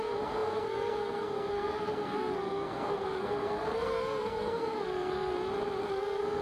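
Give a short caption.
Walkera Rodeo FPV quadcopter's motors and propellers whining steadily in flight.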